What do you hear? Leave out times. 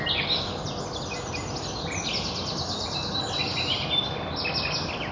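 Several songbirds singing at once, with loud, varied phrases and rapid trills of repeated notes; a common nightingale is singing close by.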